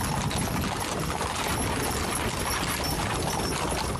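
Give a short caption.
Hooves of many horses clip-clopping on an asphalt road as a line of horse-drawn covered wagons and riders passes, a continuous overlapping patter of hoof beats.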